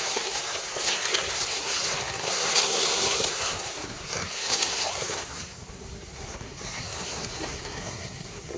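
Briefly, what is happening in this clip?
Wind buffeting the microphone over water rushing and splashing along the hull of a sea kayak under sail in choppy water.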